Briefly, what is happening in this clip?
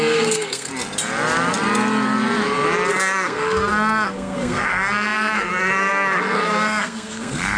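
Cattle bawling, many calls overlapping one another without pause.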